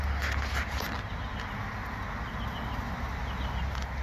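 Low rumble of wind and handling noise on a handheld phone's microphone, with a few sharp clicks within the first second and faint, short high chirps in the second half.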